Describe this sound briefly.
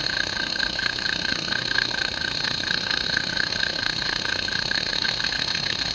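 JVC JDE2042M10-1, a single-platter 2.5-inch 40MB IDE hard drive from 1992, seeking nonstop under the hdmotion test: its head actuator makes a fast, continuous seek chatter.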